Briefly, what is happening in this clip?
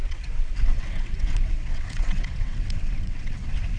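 Wind buffeting the microphone with a steady low rumble, over faint scattered clicks as a spinning reel is wound in.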